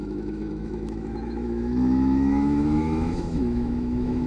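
1986 MZ ETZ 250's single-cylinder two-stroke engine pulling under acceleration: its pitch climbs from about two seconds in, drops sharply at a gear change a little after three seconds, then holds steady.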